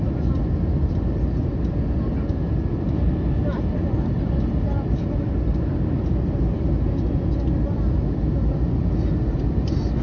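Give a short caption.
Cabin noise of an Airbus A321neo on final approach: a steady low rumble of airflow and the Pratt & Whitney geared turbofan engines.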